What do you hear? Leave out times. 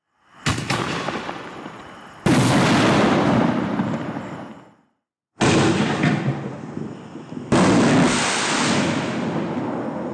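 Black Cat Neon Diablo 24 aerial firework shells fired one at a time, five in all.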